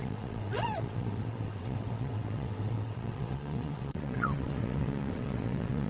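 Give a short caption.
Amazon parrot giving a few short calls over the steady road noise inside a moving car.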